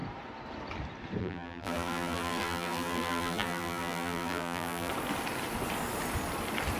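Steady wind and rolling noise of a moving e-bike, heard from the rider's camera. About one and a half seconds in it turns suddenly brighter and a little louder, with a few faint ticks after that.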